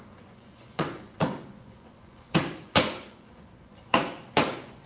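Focus mitts slapping against a partner's arms held in a cover: sharp smacks in pairs about half a second apart, a pair every second and a half, three pairs in all, with a short room echo after each.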